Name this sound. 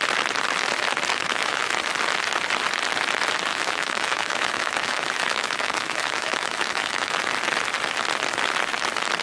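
rain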